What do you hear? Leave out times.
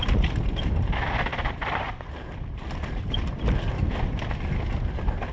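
Downhill mountain bike running fast down a dirt trail: wind rushing over a helmet camera's microphone and tyres rumbling over dirt and rocks.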